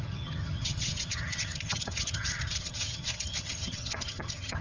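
Granite stone roller of an ammikkal grinding slab crushing dry-roasted whole spices (cinnamon, bay leaves, pepper, cumin), a rapid run of sharp cracks and crunches starting about a second in.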